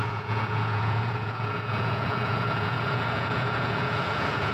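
Vehicle engine running steadily nearby: a low hum under an even wash of noise.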